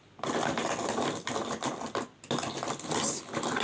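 Crinkly crackling in two spells, one of about two seconds and one of about a second and a half: hands pulling out and handling frozen hollowed vegetables for stuffing.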